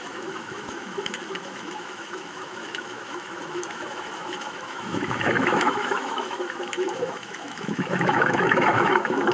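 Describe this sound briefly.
A scuba diver's regulator underwater.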